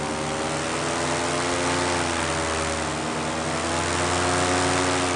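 Paramotor's two-stroke engine and propeller running steadily in flight, a continuous drone whose pitch rises and falls slightly as the throttle is worked.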